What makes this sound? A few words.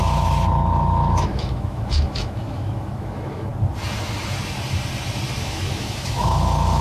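airbrush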